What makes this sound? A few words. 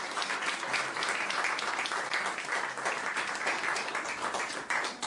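audience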